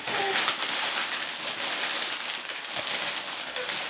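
Crinkly candy wrapper being pulled and torn open by small hands, a steady crackling rustle.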